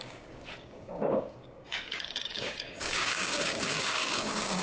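Thin plastic bag crinkling as a hand rummages in it and scoops out shelled walnuts, with a few light clicks and knocks first and a longer stretch of rustling from about two and a half seconds in.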